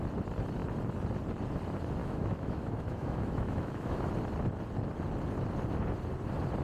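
Steady road noise of a car driving at speed: an even rumble of tyres and wind with no distinct events.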